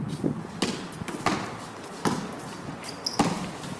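Basketball bouncing on a hard court: about six sharp bounces at uneven intervals, with a couple of short high squeaks in the second half.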